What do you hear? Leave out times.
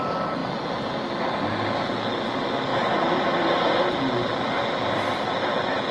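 Handheld FM transceiver's speaker hissing with receiver static while tuned to the AO-85 amateur satellite downlink. The steady rushing noise comes on abruptly as the transmit button is released and holds level, a weak, noisy downlink with the satellite still low in the sky.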